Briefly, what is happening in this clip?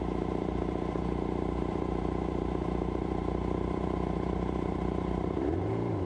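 Air-cooled VW flat-four engine of a Class 11 Baja Bug race car, heard from inside the car. It idles steadily.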